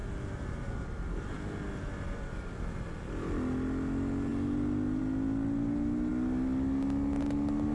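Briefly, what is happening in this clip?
KTM RC390's single-cylinder engine pulling hard under way, its pitch climbing through each gear and dropping back at the gear changes, several times over.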